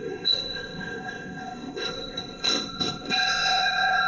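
Brass locomotive bell in its cast-iron yoke, swung by hand so the clapper strikes once about three seconds in, and the bell rings on with a long, slowly fading tone. A light ping comes just before, near the start.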